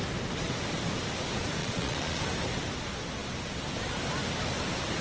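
Waterfall rushing steadily, a rain-swollen fall pouring heavily over rocks.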